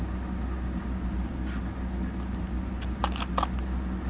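Silver Franklin half dollars clinking against each other in the fingers: a quick run of about four light metallic clicks about three seconds in, over a steady low hum.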